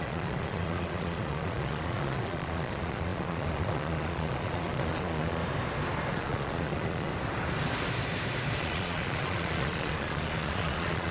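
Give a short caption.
Double-stack intermodal container train's well cars rolling past steadily, steel wheels rumbling on the rails.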